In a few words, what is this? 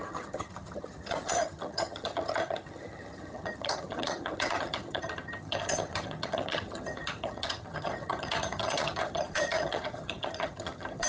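bolts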